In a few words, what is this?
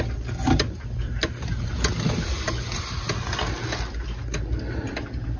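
clock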